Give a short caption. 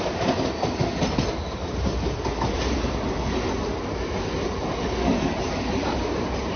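Mumbai suburban electric local train running on the rails, heard from its open doorway: steady wheel-and-rail running noise with wind, and other trains passing on the next track.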